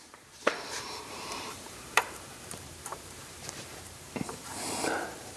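A few sharp, light clicks and taps, a second or two apart, as a small metal transducer mounting bracket is fitted and handled against a boat's jack plate, over a low steady background hum.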